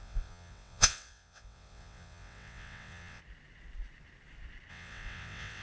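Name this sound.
shotgun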